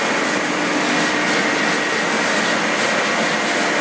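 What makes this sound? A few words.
pellet mill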